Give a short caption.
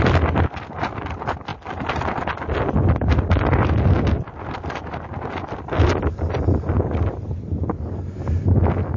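Wind buffeting the microphone on the open deck of a moving car ferry, in gusts that rise and fall unevenly, over a steady low rumble from the ship.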